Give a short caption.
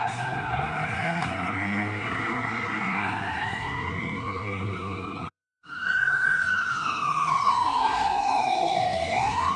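Fire engine sirens wailing in slow cycles.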